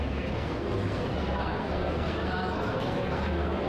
Ascolto il tuo cuore, città. I listen to your heart, city. Chapter LXXXV - Night walk round 11 p.m. but Bibe Ron is closed in the days of COVID19 Soundwalk
"Night walk round 11 p.m. but Bibe Ron is closed in the days of COVID19" Soundwalk"
Chapter CLXXIII of Ascolto il tuo cuore, città. I listen to your heart, city
Wednesday, May 19th, 2021. The first night of new disposition for curfew at 11 p.m. in the movida district of San Salvario, Turin. Walk is the same as about one year ago (go to n.85-Night walk et Bibe Ron) but this night Bibe Ron is closed. About one year and two months after emergency disposition due to the epidemic of COVID19.
Start at 10:25 p.m. end at 11:02 p.m. duration of recording 37’09”
As binaural recording is suggested headphones listening.
The entire path is associated with a synchronized GPS track recorded in the (kmz, kml, gpx) files downloadable here:
similar to 85-Night walk et Bibe Ron